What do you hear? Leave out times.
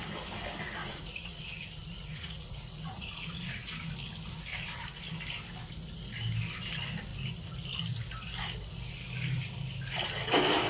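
Tap water running and splashing into a plastic basin while pots and pans are washed under it, with a brief knock of cookware now and then.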